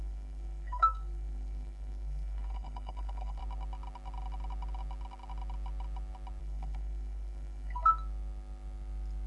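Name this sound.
spinner wheel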